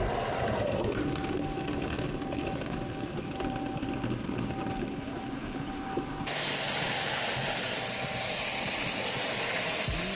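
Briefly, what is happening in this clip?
Pot of boiled basmati rice and its hot water poured into a stainless steel mesh strainer in a metal sink, splashing and hissing with many small patters.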